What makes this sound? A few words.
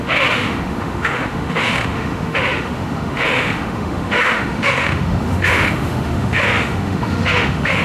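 duck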